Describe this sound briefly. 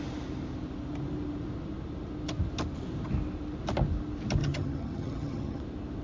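Car windshield wipers sweeping foam off the glass, heard from inside the car.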